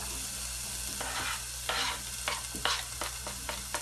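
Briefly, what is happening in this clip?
Chopped onion sizzling steadily as it hits hot lard in a saucepan, with short scraping strokes as a knife pushes the onion off a plastic cutting board.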